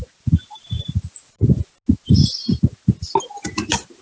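Computer keyboard keystrokes heard through a video-call microphone as a quick, irregular string of short, low thumps.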